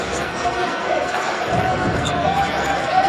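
A basketball being dribbled on a hardwood court during live play, over steady arena background noise.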